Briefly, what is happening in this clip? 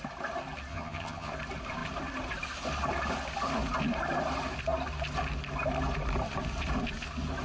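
Water rushing and splashing along the hull of a small sailboat heeled over under sail, with a low, uneven rumble of wind on the microphone.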